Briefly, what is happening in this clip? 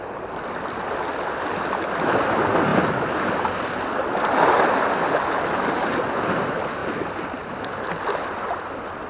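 Sea waves washing against rocks at the foot of a concrete seawall.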